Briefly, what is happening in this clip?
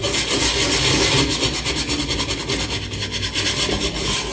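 Scrub brush scrubbing a Jade Cook pan coated in burnt-on residue and a foaming metal-cleaning acid, in rapid, rhythmic back-and-forth strokes.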